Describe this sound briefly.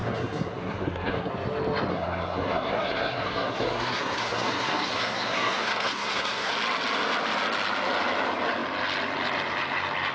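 An F-16 jet and a P-51 Mustang flying past together in formation.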